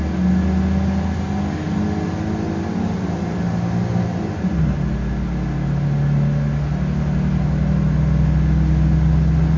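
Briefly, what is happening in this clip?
Diesel railcar running under power while pulling away from a station, its engine drone heard from on board with a steady low hum.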